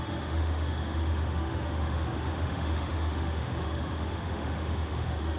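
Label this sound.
truck engine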